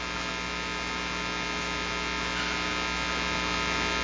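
Steady electrical mains hum with many overtones.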